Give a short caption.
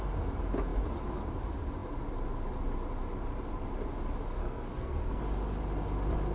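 A car driving: a steady low rumble of engine and road noise, heard from inside the car's cabin.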